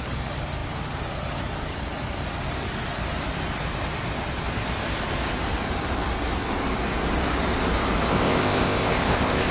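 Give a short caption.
Heavy diesel earthmoving machinery running and working.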